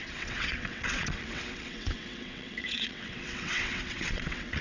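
Working ship's deck ambience: a steady machinery hum under wind noise, broken by several sharp knocks and bumps, with a brief high chirp near the middle.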